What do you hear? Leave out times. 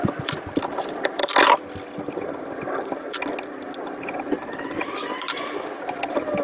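Metal shifter parts clicking and clinking as they are handled and fitted together by hand.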